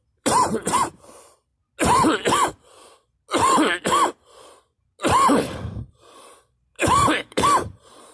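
A person coughing and gagging hard in six fits about a second and a half apart. Each fit is a pair of harsh, strained coughs and then a weaker one.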